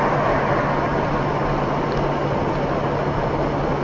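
Steady engine hum and road noise of a moving vehicle, even and unchanging throughout.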